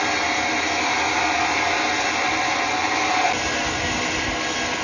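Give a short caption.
Sawmill machinery running steadily as a saw cuts through timber.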